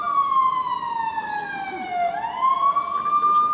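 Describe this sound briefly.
Emergency-vehicle siren wailing: each cycle climbs quickly, holds briefly.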